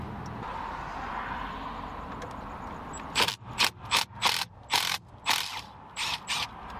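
Cordless impact driver run in about eight short, loud bursts over some three seconds, starting about halfway through, loosening the steering-wheel airbag's security Torx screws, which are set with blue Loctite.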